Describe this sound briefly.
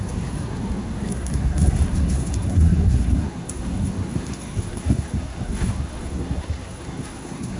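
Footsteps on asphalt and low rumbling from the handheld microphone as it follows the dog.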